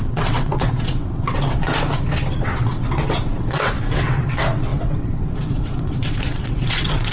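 Hands opening a cardboard hockey card box and handling its sealed foil packs: irregular rustling, crinkling and small clicks of cardboard and wrappers, with a sharper snap about three and a half seconds in, over a steady low hum.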